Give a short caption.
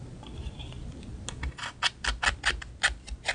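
Small metal tool scraping and tapping pressed eyeshadow in a plastic makeup palette.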